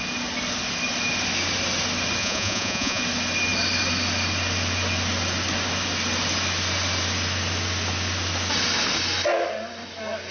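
JNR Class D51 2-8-2 steam locomotive moving slowly: a steady hiss of steam over a low, even drone. The sound drops off abruptly about nine and a half seconds in.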